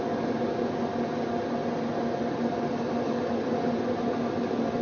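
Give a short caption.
A steady mechanical hum holding a few fixed tones over a faint hiss.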